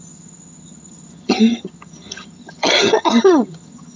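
A person coughing: one cough about one and a half seconds in, then a harder run of three or four coughs about three seconds in, the last ones trailing off and falling in pitch.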